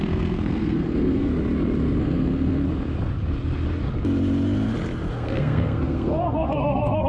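Husqvarna 501 dual-sport motorcycle's single-cylinder four-stroke engine running steadily under load on a long gravel climb, heard from the rider's own bike.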